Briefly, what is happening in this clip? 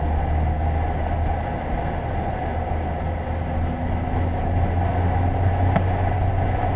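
A Yamaha FJR1300's inline-four engine runs at cruising revs, its pitch rising and falling slightly with the throttle. Over it sits a steady low wind rumble on the action camera's microphone.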